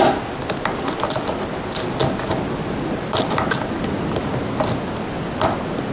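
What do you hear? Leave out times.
Single-pin picking of an MU pin-tumbler cylinder with serrated driver pins: a hook pick and tension wrench in the tight keyway make irregular small metallic clicks and ticks.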